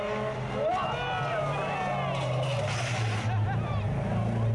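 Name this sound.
car engine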